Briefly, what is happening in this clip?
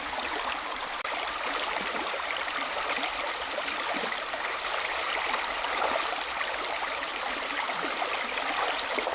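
Shallow, rocky river running and babbling over stones, a steady rush of water.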